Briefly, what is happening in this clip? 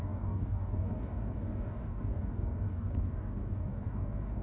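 Steady low rumble of a car driving at speed, tyre and engine noise heard from inside the cabin.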